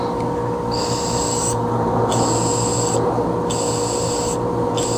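Breath blown into a Briggs & Stratton 550EX carburetor's fuel inlet, hissing through the float needle valve in four puffs about a second long each. This is the blow test of the needle and seat, which seem to be working all right. A steady hum runs underneath.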